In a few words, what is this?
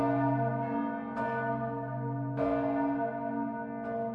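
church bell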